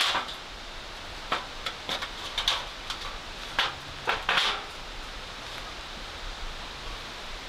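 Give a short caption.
Metal clinking and clattering as a folding wire fire stand is handled and assembled: thin wire frame, wire grill net and a curved metal fire plate knocking together, with a canvas bag rustling.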